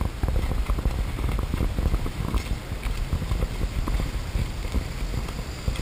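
Footsteps on a dirt and gravel trail: an irregular run of soft thuds and scuffs over a low, steady rumble.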